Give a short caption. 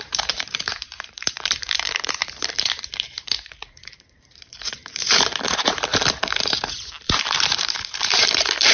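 Crinkly plastic wrapper of a trading-card pack being torn open and crumpled, in irregular bursts of crackling.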